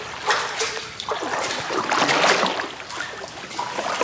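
Paper pulp slurry sloshing and washing across the screen of a rope-suspended washi papermaking frame as it is rocked, in several swishes, the loudest about two seconds in.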